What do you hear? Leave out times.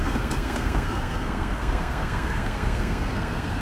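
Street traffic.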